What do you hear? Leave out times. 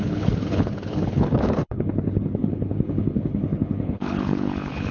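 Bell AH-1Z Viper attack helicopter flying low, its rotor beating in a fast, steady chop over the engine noise. The sound breaks off suddenly and picks up again a few times.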